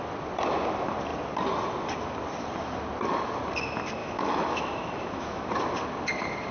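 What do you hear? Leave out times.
Tennis balls struck by rackets in a baseline rally in an indoor arena.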